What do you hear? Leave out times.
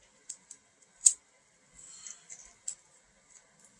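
Plastic wrapping around a small stack of trading cards crinkling and clicking as it is handled and pulled open.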